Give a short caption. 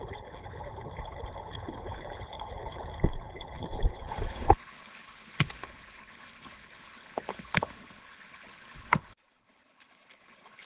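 Shallow stream running over stones.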